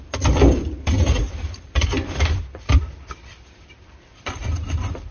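Sticks of kindling being pushed into a wood stove's firebox: a few irregular wooden scrapes and knocks against the stove and coals, about a second apart, with a pause before a last one near the end.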